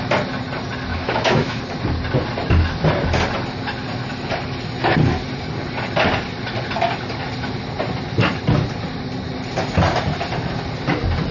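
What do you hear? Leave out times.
Irregular light knocks and clicks, a few of them louder, over a steady low hum.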